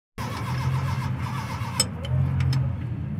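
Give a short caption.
Toyota 1HD turbo diesel engine running steadily at idle after its injection pump timing has been advanced.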